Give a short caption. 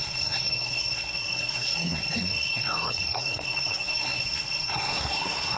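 Insects droning steadily at a high pitch, with a few short chirping calls and two or three sharp clicks.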